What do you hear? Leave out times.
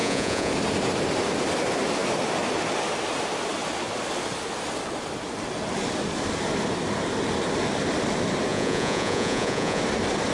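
Ocean surf washing in over a rocky beach.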